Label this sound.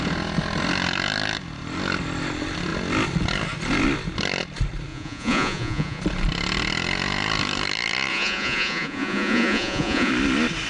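quad engine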